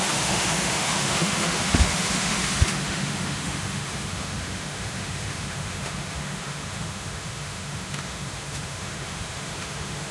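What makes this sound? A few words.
waterfall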